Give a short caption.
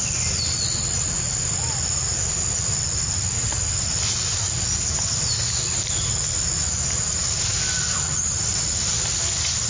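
Forest ambience dominated by a steady, high-pitched insect drone, over a steady low rumble.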